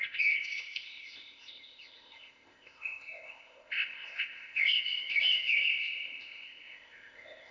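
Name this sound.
bird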